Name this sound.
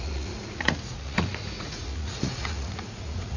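phone handling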